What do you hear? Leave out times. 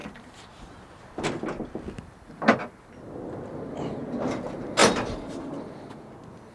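Clicks and knocks from the ARE camper shell's rear latch being opened.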